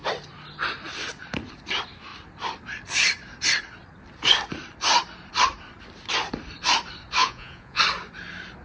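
A man breathing hard and gasping during a burpee workout, about two heavy breaths a second. A few dull thuds come from his hands and feet landing on the wooden deck.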